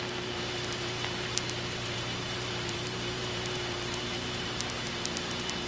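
Steady hiss and mains hum of an old recording with no other sound on it, and a few faint clicks, one about one and a half seconds in and several near the end.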